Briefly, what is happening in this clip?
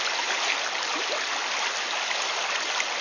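Open stream water flowing steadily: an even, continuous rush of running water with little low rumble.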